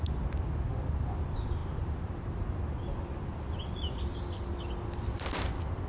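Outdoor ambience: a steady low rumble with small birds chirping now and then, and a single sharp click about two-thirds of the way in.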